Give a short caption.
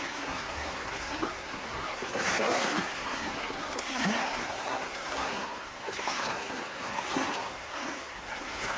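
Sea waves breaking and washing onto the shore.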